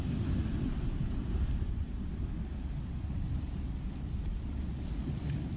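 Wind buffeting the microphone in a steady, gusting rumble, over sea waves washing against rocks.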